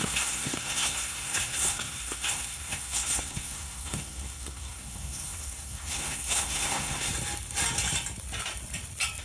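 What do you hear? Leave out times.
Lit charcoal briquettes poured from a chimney starter onto the wet lid of a Lodge cast iron dutch oven. After a few scattered clicks.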